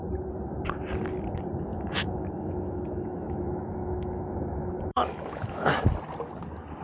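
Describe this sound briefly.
River water sloshing and gurgling close to the microphone, held just above the surface, with scattered splashes and sharp knocks.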